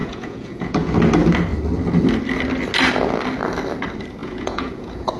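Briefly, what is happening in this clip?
Scattered light knocks and clicks.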